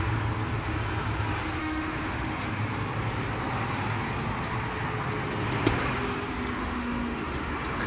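Steady road traffic noise with a low hum underneath, broken by two short knocks, one about five and a half seconds in and one near the end.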